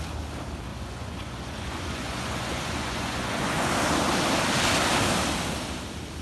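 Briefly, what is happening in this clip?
Small ocean waves breaking and washing up a sand beach.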